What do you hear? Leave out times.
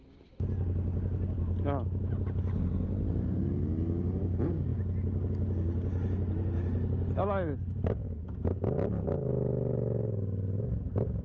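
Yamaha MT motorcycle engine, heard from the rider's seat.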